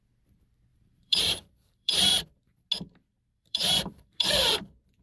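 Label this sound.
power drill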